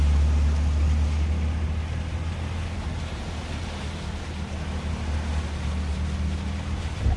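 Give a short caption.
Sound inside a car driving through floodwater on a road: a loud, low rumble under a steady rushing wash of water and road noise.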